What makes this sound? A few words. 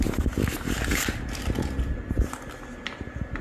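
plastic bag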